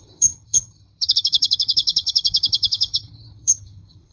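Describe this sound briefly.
Kolibri ninja sunbird singing.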